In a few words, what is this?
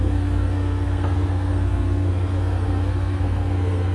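machine hum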